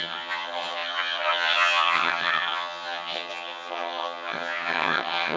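Many high-pitched children's and adults' voices shouting and calling over one another on an outdoor field, with no clear words.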